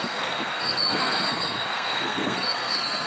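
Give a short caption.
GO Transit bilevel passenger coaches rolling past, their steel wheels making a steady rumble with irregular clatter on the rails.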